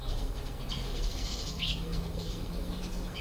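Birds chirping and singing: many short calls with quick pitch glides, over a faint low steady hum.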